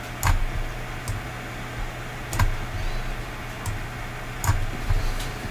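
Computer mouse clicking a handful of times at uneven intervals as the amplitude step buttons are pressed, over a steady low hum.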